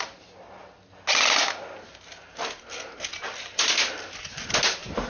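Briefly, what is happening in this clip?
Airsoft gun firing two full-auto bursts.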